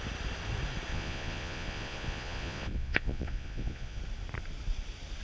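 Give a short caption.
Steady rush of a tumbling mountain stream and small waterfall.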